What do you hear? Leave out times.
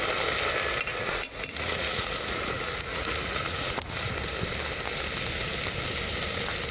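Sliced onions frying in hot fat in an enamel pot over a wood fire: a loud, steady sizzle with some stirring and scraping.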